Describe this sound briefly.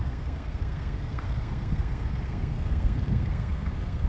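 Mitsubishi Triton pickup's engine running with a steady low hum as the truck drives slowly over gravel.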